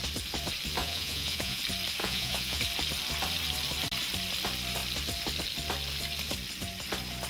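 Catfish fillets frying in olive oil in a pan: a steady sizzle with scattered crackles, over a low droning hum.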